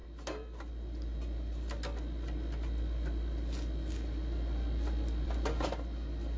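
Thin perforated sheet-metal cover of an electric stove being handled and fitted back onto its frame: about six light metallic taps and clinks, over a steady low hum.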